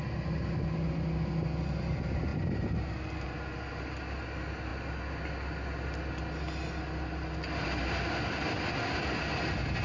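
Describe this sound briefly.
Subaru kei car's engine idling, heard from inside the cabin as a steady low hum, with the air-conditioning blower rushing from the dash vents.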